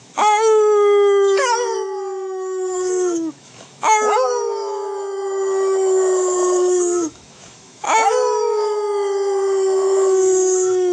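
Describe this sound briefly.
A beagle howling.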